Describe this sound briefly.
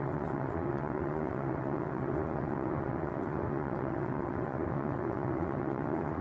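Steady cabin noise inside a Boeing 737 MAX 8 in descent: its CFM LEAP-1B turbofans and the airflow past the fuselage make an even rush with a low hum under it.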